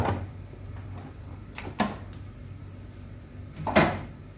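Three sharp knocks about two seconds apart, from seasoning containers being handled on the kitchen counter, over a low steady hum.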